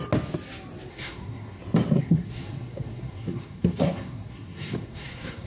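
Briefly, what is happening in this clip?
Scattered knocks and clatter of kitchenware being handled.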